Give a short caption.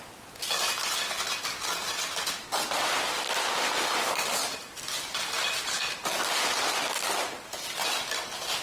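Tortilla chips rustling and clattering as they are taken out by hand and laid around a plate, in about five crackly bursts.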